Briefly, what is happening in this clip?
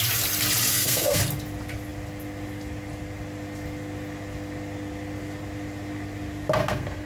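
Kitchen mixer tap running into a stainless steel sink while hands rinse under the stream.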